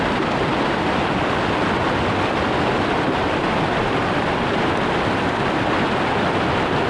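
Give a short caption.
Steady rush of fast-flowing water, a continuous even roar with no separate splashes or events.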